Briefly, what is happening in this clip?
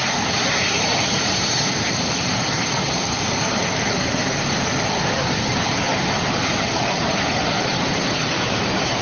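BAE Hawk T1 jet trainers taxiing, their Adour turbofan engines running at taxi power: a steady high whine over a broad, even rush of jet noise.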